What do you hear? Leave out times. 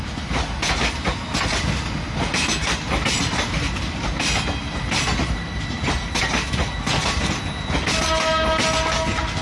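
Passenger train coaches rolling slowly past, their wheels clicking steadily over the rail joints over a low rumble.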